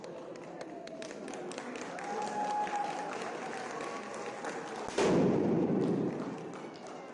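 A confetti cannon fires with a sudden loud bang and a rush of air about four and a half seconds in, over the chatter of a crowd.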